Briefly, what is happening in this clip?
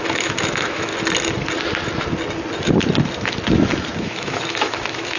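Bicycle being ridden along a rough, patched tarmac lane: steady tyre and riding noise with frequent rattles and clicks over the bumps, louder in a couple of stretches.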